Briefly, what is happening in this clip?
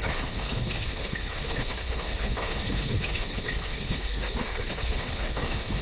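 Thin stream of water running steadily from a Licca-chan toy kitchen's miniature faucet into its small plastic sink: an even high hiss.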